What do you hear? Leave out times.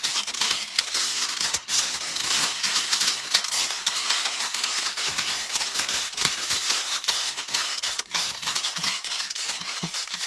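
Small scattered knocks and clicks of hands handling food and a knife on a wooden board.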